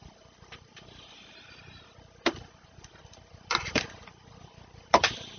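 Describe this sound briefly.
Small plastic gel polish pots being handled and set down on the work mat: about eight sharp clicks and knocks, singly and in quick pairs.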